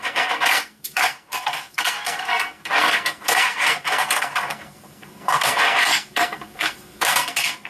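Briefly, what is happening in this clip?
Tech Deck fingerboard riding a plastic half-pipe ramp: repeated runs of small wheels rolling on the plastic, broken by many sharp clacks of the board popping and landing.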